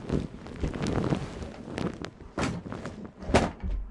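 Footsteps and rustling movement: a handful of irregular soft thuds with shuffling between them, the strongest about two and a half and three and a half seconds in.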